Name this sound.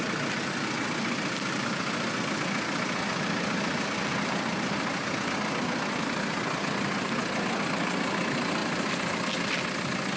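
vehicle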